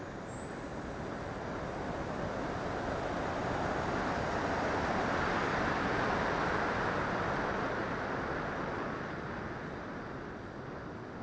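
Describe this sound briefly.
Rushing air noise heard from on board a radio-controlled L-39 Albatros model jet in flight.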